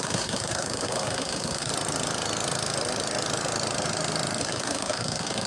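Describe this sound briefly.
Steady rushing noise of wind, level and unbroken, with no distinct events.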